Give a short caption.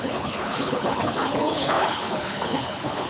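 Birds calling, with a few sharp clicks and taps from steamed chicken eggs being peeled and handled.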